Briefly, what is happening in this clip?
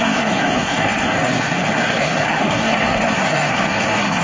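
Diesel engine of an LS G3033H compact tractor running steadily while it drags a loaded shed on skids in low range, four-wheel drive. The engine note holds steady.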